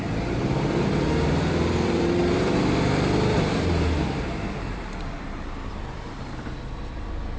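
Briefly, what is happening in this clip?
Subaru Legacy 2.0GT's EJ20 turbocharged flat-four engine idling at about 1,000 rpm.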